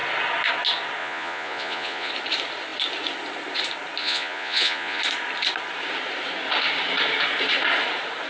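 Footsteps in a stairwell: a dozen or so short, irregularly spaced scuffs and crunches underfoot, over a faint steady hiss.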